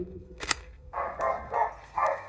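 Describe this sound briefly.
A hunting dog barking in runs, baying at a wild boar it holds in place, played from a shooting simulator's film.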